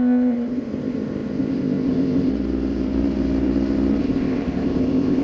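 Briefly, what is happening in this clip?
2016 Kawasaki ZX10R's inline-four engine at track speed, its pitch climbing as it pulls hard and sinking as it slows.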